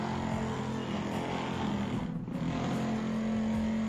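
Handheld tile vibrator held against a large wall tile, its motor running with a steady buzzing hum while it beds the tile into the mortar.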